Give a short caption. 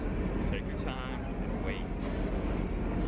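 Ferry boat's engine droning steadily, with people's voices talking over it.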